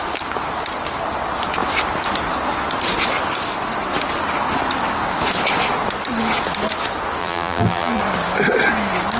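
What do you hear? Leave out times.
Footsteps crunching over twigs and undergrowth on a woodland path, an irregular run of sharp snaps and crackles over a steady background hiss.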